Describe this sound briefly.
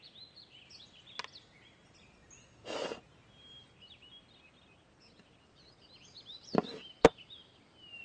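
Small birds chirping and twittering in short scattered calls throughout.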